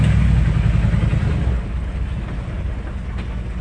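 Heavily loaded dump truck's diesel engine working hard, pulling on a soft, waterlogged gravel road under the weight of its load of rocks. It is loudest over the first two seconds, then settles to a steadier, lower run.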